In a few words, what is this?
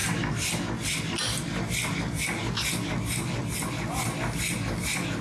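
metal rasping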